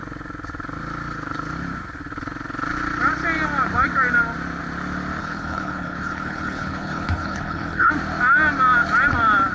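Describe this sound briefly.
Kawasaki 450 dirt bike's single-cylinder four-stroke engine running under way, revved up and down again and again.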